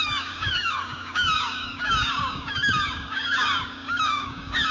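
A flock of birds calling, many overlapping calls that each fall in pitch, one after another, over a faint steady low hum.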